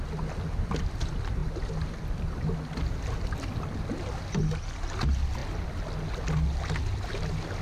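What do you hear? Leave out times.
River water rippling and lapping around a canoe on the move, with low rumbling and a few sharp knocks scattered through.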